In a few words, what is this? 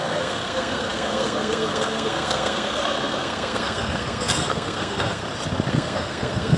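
engine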